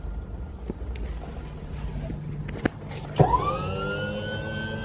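Goupil G3's electric tipper pump motor starting about three and a half seconds in: a whine that sweeps quickly up in pitch, then holds high and steady as it runs to lift the tipper body. A click comes just before it, over low rumbling wind noise.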